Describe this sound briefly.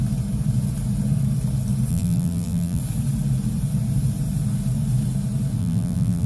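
Slices of beef sizzling on a wire mesh grill over charcoal.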